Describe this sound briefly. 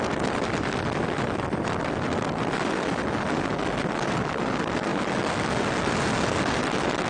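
Steady noise of a car driving along a road: engine and tyre rumble mixed with wind buffeting the microphone.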